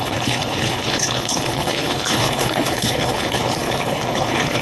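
A pot of turnip greens with pork neck bones simmering with a steady bubbling hiss. A metal fork stirs the greens and clicks sharply against the metal pot about four times.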